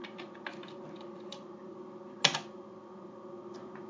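Computer keyboard keys tapped lightly a few times as a command is finished, then one much louder keystroke about two and a half seconds in, the Return key entering the command.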